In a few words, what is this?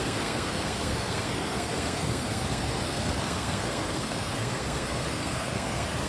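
waterfall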